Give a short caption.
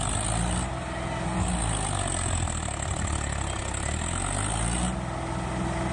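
Swaraj 855 FE tractor's three-cylinder diesel engine labouring under load.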